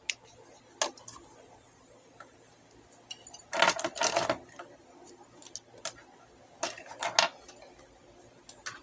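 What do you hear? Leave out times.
Eating noises: scattered sharp clicks and clinks of a spoon against a plate of instant noodles.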